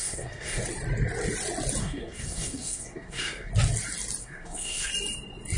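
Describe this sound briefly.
Hand kneading a wet, loose wheat-flour dough in a glass bowl.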